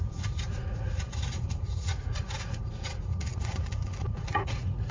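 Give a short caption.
A small knife scraping and slicing as an apple is peeled by hand, a steady run of faint strokes.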